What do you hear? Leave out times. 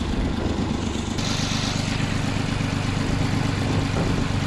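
Vintage tractor engines running as a line of tractors passes close by one after another.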